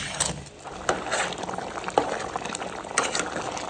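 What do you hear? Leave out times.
A metal spoon stirring in a steel pot, scraping and clinking against the metal again and again over a steady hiss, as cooked spaghetti and a thick papaya-chunk sauce are mixed.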